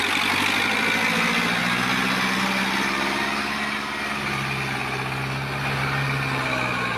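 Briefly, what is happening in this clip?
Ford farm tractor's diesel engine running under load while it works the ground, its engine speed rising and falling several times.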